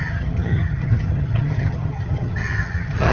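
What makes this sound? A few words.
crow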